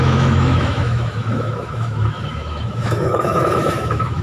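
A road vehicle's engine running steadily with a low hum, then dying away about half a second in, leaving quieter street noise with a couple of light clicks.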